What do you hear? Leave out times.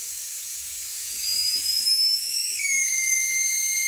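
Air hissing out of the valve of a Mercedes collapsible spare tyre as it deflates.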